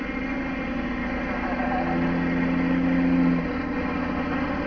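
Four-wheel drive's engine running at low revs as the vehicle is manoeuvred, a steady low hum that grows a little louder from about two seconds in and eases off near the end.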